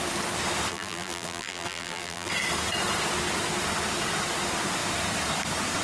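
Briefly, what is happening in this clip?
Steady hum of chip-shop kitchen machinery, with a few sharp clicks and taps as a large knife cuts through a battered, deep-fried potato-and-mince cake and knocks against a china plate.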